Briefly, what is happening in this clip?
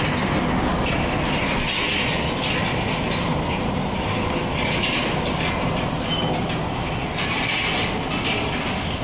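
Overhead chain conveyor of a hanging chicken-and-duck frying line running: a steady mechanical rattle with irregular clanks from the chain and hooks and a few brief squeals.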